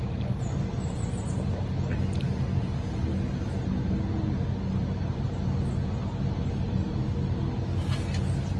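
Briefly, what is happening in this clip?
Steady low background hum of outdoor ambience, with a few faint small sounds now and then.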